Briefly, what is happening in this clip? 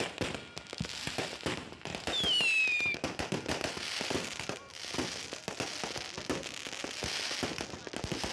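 Many fireworks going off at once: a dense, continuous run of bangs, pops and crackles.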